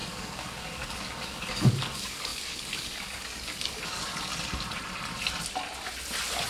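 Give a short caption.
Kitchen tap running into a stainless steel sink while glass jars and wooden lids are rinsed and handled.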